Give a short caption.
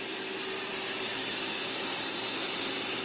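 Ninja countertop blender running at full speed, blending a thin mix of melted ice cream and milk.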